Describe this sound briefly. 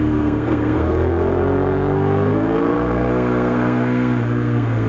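Aprilia RS 660's parallel-twin engine on its stock exhaust, revving up and falling back over and over as the bike accelerates and backs off along a twisty road.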